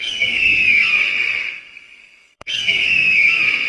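A bird of prey's scream, heard twice: two long, slightly falling screeches with a sharp click between them.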